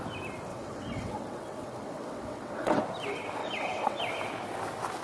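A plastic frisbee landing on the lawn with a single sharp knock about three seconds in, over quiet outdoor ambience with a few short, falling bird chirps.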